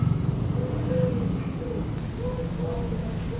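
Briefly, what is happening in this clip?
Ambient background noise recorded through a Rode VideoMic Me phone microphone, raised by normalising: a steady low rumble with a row of faint short higher notes.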